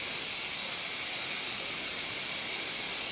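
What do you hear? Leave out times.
Rebuilt Bulleid Battle of Britain class Pacific 34053 Sir Keith Park with its cylinder drain cocks open, steam jetting out in one loud, steady hiss as condensed water is cleared from the cylinders before it starts away.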